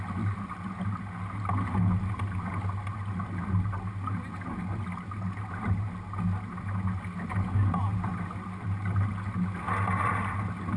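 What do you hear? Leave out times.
Steady rush of wind and water on a Lightning-class sailboat under way: wind on the microphone and water running along the hull, with a few brief louder swells of noise.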